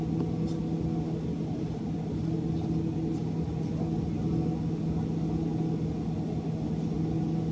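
GE dishwasher running mid-cycle: a steady low motor hum with an even rumble underneath.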